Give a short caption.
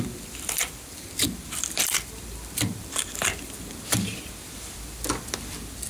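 Hands handling plastic slime containers and slime: scattered clicks and taps of plastic, with a few short crackling rattles as toppings such as sprinkles and beads go in.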